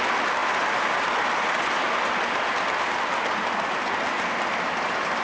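Wheels of O-gauge three-rail model flatcars carrying truck trailers rolling over the track close by: a steady, even rolling clatter.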